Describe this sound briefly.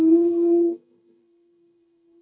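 A long, slow out-breath with a low, steady whistling tone, done as a calming breath against anxiety.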